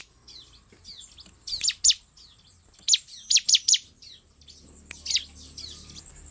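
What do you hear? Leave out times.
Bar-winged prinia (ciblek) singing hard.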